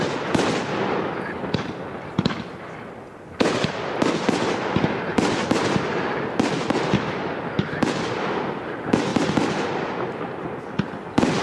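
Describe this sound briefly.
Fireworks display.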